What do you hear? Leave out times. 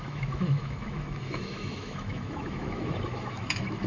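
Underwater sound of a scuba dive picked up through a camera housing: regulator breathing.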